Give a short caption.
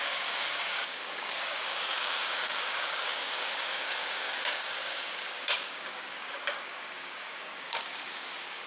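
Mullu murungai vada (drumstick-leaf and rice-flour patty) deep-frying in hot oil in a kadai.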